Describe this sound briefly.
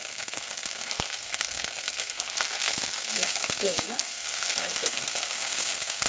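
Ginger, garlic, curry leaves and green chillies sizzling and crackling in hot coconut oil in a clay pot.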